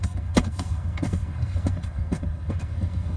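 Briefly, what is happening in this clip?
Center console lid and storage tray of a pickup's cab being opened and handled.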